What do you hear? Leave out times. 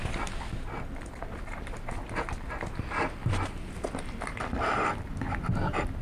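A dog eating a rice, peanut butter and carrot cake off a small plate.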